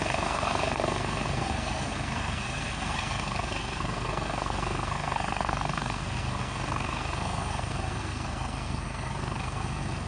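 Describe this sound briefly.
Eurocopter AS365 Dauphin helicopter's twin turbines and main rotor running as it sets down and sits on the pad.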